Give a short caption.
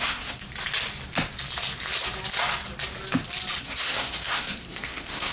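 Basketball trading cards flipped through by hand, an irregular run of soft clicks and rustles as the cards slide and snap off the stack, over a low steady hum.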